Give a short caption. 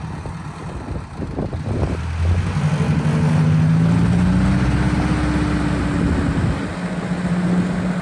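Ford 861 Powermaster tractor's four-cylinder gasoline engine running as the tractor is driven, its engine speed rising and falling a few times.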